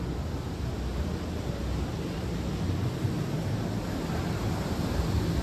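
Steady rushing of water from an artificial stream and waterfall beside the track, over the low rumble of a slow-moving ride train.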